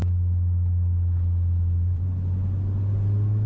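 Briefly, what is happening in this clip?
Mazda6 exhaust note picked up by a microphone at the tailpipe while driving: a steady cruising drone.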